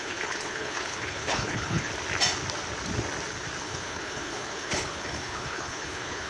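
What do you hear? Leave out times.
Chicken pieces deep-frying in hot oil in a stainless steel pan: a steady sizzle and bubbling.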